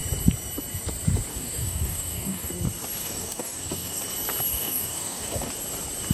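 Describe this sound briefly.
Rainforest ambience: a steady high insect drone, with scattered rustles and footfalls on dry leaf litter.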